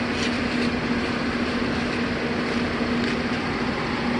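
A steady mechanical hum with one constant low tone under an even hiss, and a few faint ticks.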